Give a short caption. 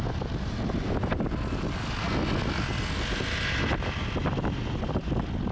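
Wind rushing over a GoPro's microphone while riding a fixed-gear bicycle, a steady low rumble.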